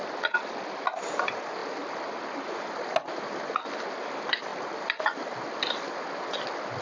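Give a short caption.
Steady rush of river water, with irregular clicks, knocks and scrapes of a small hand digging tool working into stony, gravelly ground.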